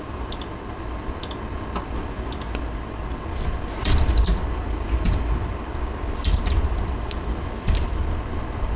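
Computer keyboard keystrokes and mouse clicks, scattered and irregular, one or two at a time.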